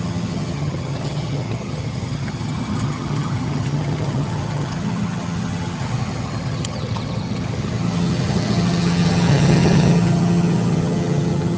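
Road traffic with motor vehicle engines running, and one vehicle passing close, loudest about nine and a half seconds in.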